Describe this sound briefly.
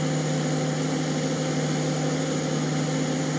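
New Holland LS170 skid steer's diesel engine running steadily under load, its pitch dipping and shifting briefly several times as the loader works.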